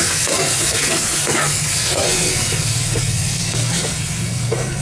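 Rice being stirred with a steel ladle through hot oily masala in a metal pot: a steady sizzle with short scraping strokes of the ladle against the pot about once a second, growing slightly quieter towards the end.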